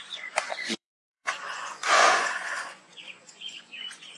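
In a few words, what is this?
bird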